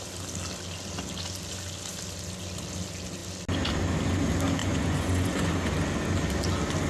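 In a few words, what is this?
frying fish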